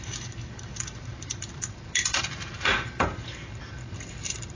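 Scattered small clicks and taps of chocolate chips and a nonstick frying pan, busiest about two seconds in, with one louder knock near three seconds.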